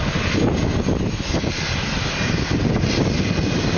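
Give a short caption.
A de Havilland Canada DHC-6 Twin Otter's two Pratt & Whitney PT6A turboprop engines and propellers on a landing approach.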